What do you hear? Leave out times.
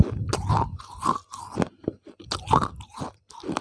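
Crunchy food being chewed right up against a lapel microphone.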